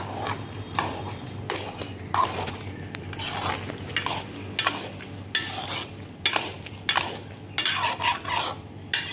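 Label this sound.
stirring spatula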